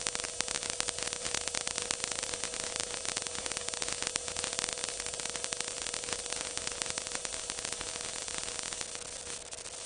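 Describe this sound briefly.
Stock car's V8 engine running flat out at speed, picked up by an in-cabin camera as a harsh, crackling, distorted noise over a steady high drone.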